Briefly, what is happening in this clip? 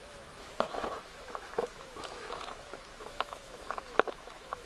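A method feeder being pressed and packed into damp, crumbly groundbait by hand, giving an irregular gritty crackle of granules with sharp little clicks as the metal feeder scrapes the plastic tray.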